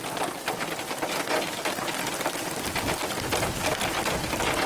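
Pea-sized hail and rain falling, a dense patter of many small ticks. A low rumble of thunder comes in about three seconds in.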